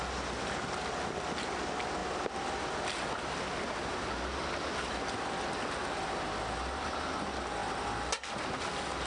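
Off-road truck's engine running under a loud, steady rushing noise, with one sharp click or knock about eight seconds in.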